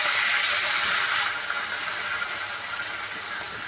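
Hot oil sizzling in a pan as raw potato cubes go in on top of fried garlic. A steady hiss that eases off slightly about one and a half seconds in.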